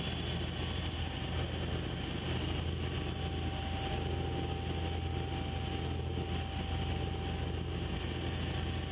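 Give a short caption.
A tour boat under way: its engine runs steadily with a low drone and a thin steady whine, while water rushes and hisses past the hull.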